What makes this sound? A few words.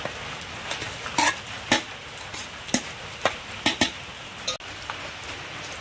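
frying food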